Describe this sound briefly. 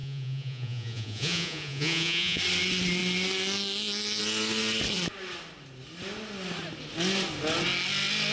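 Rally cars passing one after another at speed on a tarmac stage. Their engines rev hard, the pitch climbing and dropping back with each gear change.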